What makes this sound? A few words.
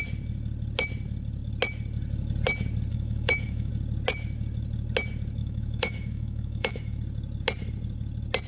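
hammer and chisel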